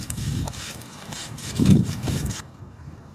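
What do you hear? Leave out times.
Kick scooter's small wheels rolling over a concrete sidewalk, a low rumble with clicks.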